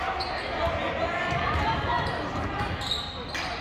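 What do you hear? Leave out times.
A basketball bouncing on a hardwood gym floor during a game, amid overlapping voices of players and spectators. Everything echoes in the large hall.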